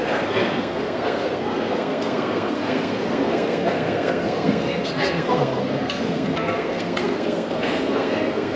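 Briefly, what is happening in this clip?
Steady crowd chatter, many people talking at once in a large indoor exhibition hall, with no single voice standing out.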